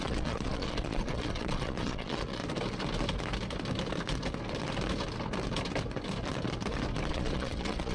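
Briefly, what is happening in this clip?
Rain falling on window glass: a dense, steady patter of many small drop ticks, with a low rumble underneath that swells now and then.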